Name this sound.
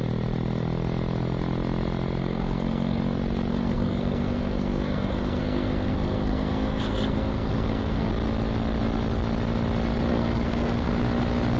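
motorcycle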